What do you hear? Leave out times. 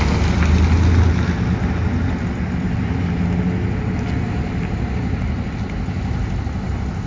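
Road traffic: a vehicle passing.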